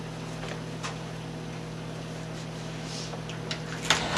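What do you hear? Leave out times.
Steady low electrical hum of room tone.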